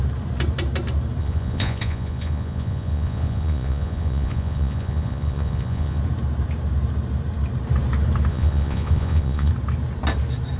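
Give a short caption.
A steady low hum.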